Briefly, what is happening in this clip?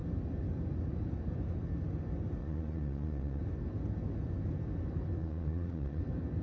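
Steady cabin roar of an Airbus A321 climbing after takeoff, heard from a window seat beside the wing. Its IAE V2533-A5 turbofans run at climb thrust under the rush of air along the fuselage, with a deep rumble and a few faint steady tones.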